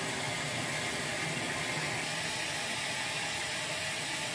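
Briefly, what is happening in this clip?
Band sawmill blade running steadily through a large teak log.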